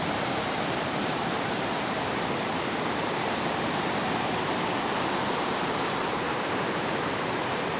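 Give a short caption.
Fast mountain river rushing over rocks in white water: a loud, steady, even rush.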